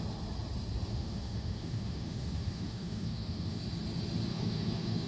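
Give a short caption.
New Holland CR8.90 combine harvester running steadily under load while harvesting corn, its engine and threshing drone unbroken.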